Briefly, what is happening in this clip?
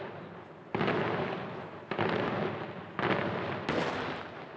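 Daytime aerial fireworks.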